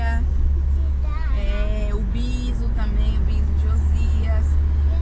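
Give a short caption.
Steady low road-and-engine rumble heard inside the cabin of a moving car.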